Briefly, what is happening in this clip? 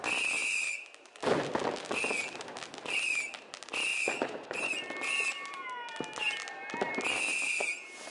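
New Year's Eve fireworks going off one after another: rockets and firecrackers with repeated sharp bangs and crackling.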